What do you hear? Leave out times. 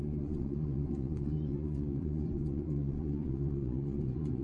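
Airliner cabin noise in flight: a steady drone of engines and rushing air.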